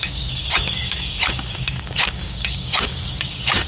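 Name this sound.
knife scraping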